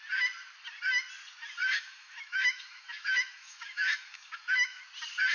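Helmeted guineafowl calling: harsh, loud calls repeated at an even pace, roughly every two-thirds of a second.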